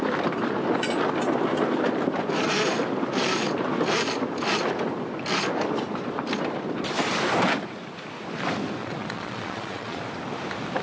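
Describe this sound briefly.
Wind buffeting the microphone over the steady rush of water along a sailboat's hull under sail.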